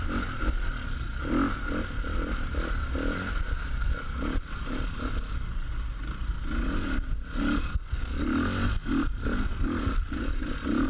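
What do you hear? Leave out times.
Enduro motorcycle being ridden off-road, its engine revving up and down unevenly, with rattling and scraping throughout.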